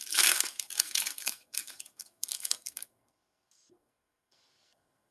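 Foil wrapper of a trading-card pack crinkling and tearing as it is ripped open and handled: a fast run of crackles that stops about three seconds in, followed by near silence.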